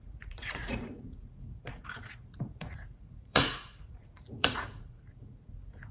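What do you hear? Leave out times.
Pink slime with foam beads being stirred and pressed in a plastic bowl: irregular wet squishing and sticky popping.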